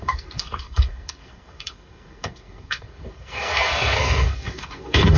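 Light clicks and taps as an acrylic ruler and a sheet of vinyl are handled on a cutting mat. About three and a half seconds in comes a second of rasping scrape, then a louder knock near the end.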